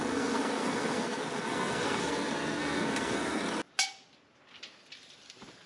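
Mini excavator's diesel engine running steadily with a constant hum, stopping abruptly about two-thirds of the way through. A single sharp click follows, then a much quieter stretch with a few faint taps.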